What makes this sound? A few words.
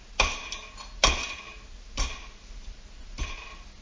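hammer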